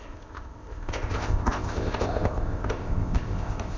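A cable being pulled through under a motorcycle's plastic tank cowling: rustling and scraping with many small plastic clicks and knocks, starting about a second in.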